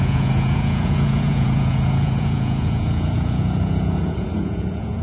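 ATV (quad bike) engine running as it drives through shallow water, with the rush of splashing spray over it. The engine note fades a little near the end as it pulls away.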